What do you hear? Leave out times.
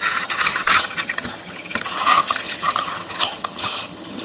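Book pages being turned and smoothed flat by hand.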